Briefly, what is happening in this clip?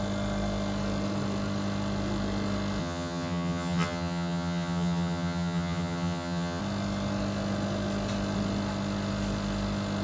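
Steady electrical hum with a strong low tone and several higher steady tones, from bench equipment running during a micro-soldering job. A few faint small clicks sound through it.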